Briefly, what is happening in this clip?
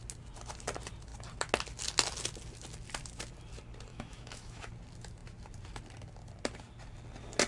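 Plastic shrink wrap crinkling and tearing as it is peeled off a box of trading cards, in scattered sharp crackles over a low steady hum.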